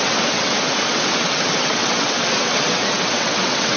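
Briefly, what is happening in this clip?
Flash-flood rapids of churning brown water rushing past close to the microphone, a steady, unbroken rushing noise.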